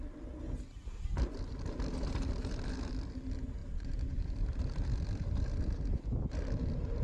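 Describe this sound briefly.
Ibis Ripmo mountain bike riding fast down a bike-park trail: a steady rush of wind on the microphone with tyre noise on dirt.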